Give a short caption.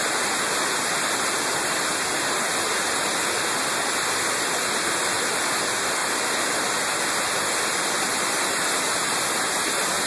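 Steady rushing hiss of wind over the microphone of a camera on a moving motorcycle, even and unchanging, with no engine note standing out.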